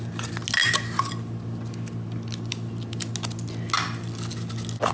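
Small metal tea tin being handled and opened: a few sharp clicks and scrapes of the lid, the loudest about a second in, over a steady low hum.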